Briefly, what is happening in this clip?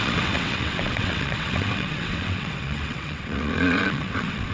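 Dirt bike engine racing along a trail, revving up and down as the throttle opens and closes through the gears.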